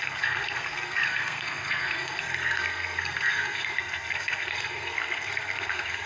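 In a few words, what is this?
water trickle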